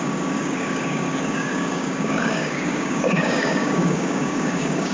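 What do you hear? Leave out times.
Steady machine hum, like a fan or air-conditioning unit, with a faint steady tone in it. A few light taps and scrapes come from filler being worked into a hole in a fibreglass hull.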